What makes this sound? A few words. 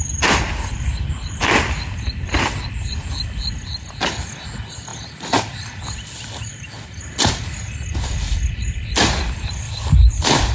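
knocks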